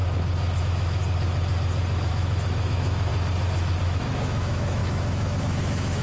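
Sportfishing boat's engines running steadily underway, a deep drone under the rush of the wake and wind. The drone drops slightly and changes tone about four seconds in.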